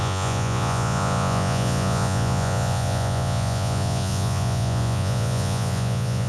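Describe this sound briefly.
Quad bike (ATV) engine running at steady, fairly high revs as the quad ploughs through snowy mud.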